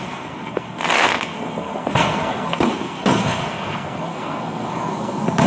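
Aerial fireworks shells bursting: about seven sharp bangs, some in quick pairs, with a short hissing crackle about a second in.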